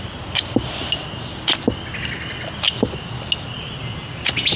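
Ferro rod scraped hard with its metal striker: sharp scraping strikes, mostly in pairs about a second apart, then a quick flurry of short strokes near the end. The sparks are being thrown at a cotton-ball tinder that has not yet caught.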